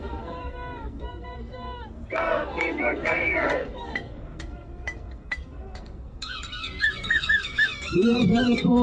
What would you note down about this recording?
Demonstration against Detention Centrum. Recorded w/ Parabolic Dish Dodotronic.